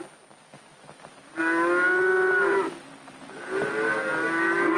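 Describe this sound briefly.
A cow mooing: three long moos, the third the longest.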